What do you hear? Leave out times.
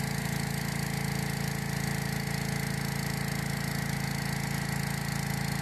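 Gas-engine pressure washer running steadily under load, with the hiss of high-pressure water from a rotary surface cleaner spinning over concrete.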